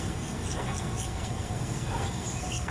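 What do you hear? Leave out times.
Nuttall's woodpecker nestlings begging from inside the nest cavity: runs of short, very high-pitched notes, repeated over and over. A few sharp clicks stand out above them.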